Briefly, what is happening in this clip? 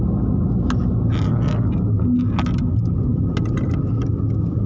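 Steady low rumble of a car's engine and tyres heard from inside the cabin while driving.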